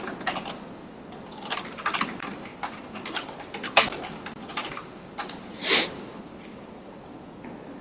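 Computer keyboard typing in short bursts of key clicks, stopping about five and a half seconds in with a brief hissy sound.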